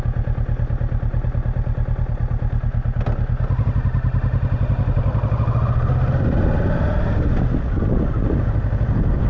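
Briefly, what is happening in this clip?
Kawasaki Versys 650's parallel-twin engine running as the motorcycle is ridden, its pitch rising and falling a few times with the throttle, over a steady rush of wind on the microphone.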